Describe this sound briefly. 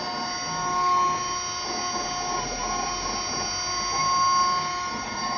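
Desktop mini CNC router running, engraving carbon steel: a steady machine whine made of several held tones, which break off and shift pitch a few times as the cutter moves.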